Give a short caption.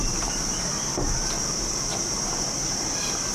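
Steady high-pitched insect chorus, with a couple of faint clicks early on.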